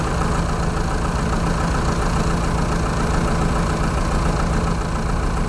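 Loaded dump truck's diesel engine running steadily at low revs as the truck reverses slowly over a dirt track.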